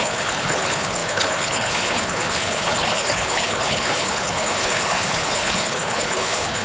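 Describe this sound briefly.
Canned fish in tomato sauce simmering in a wok.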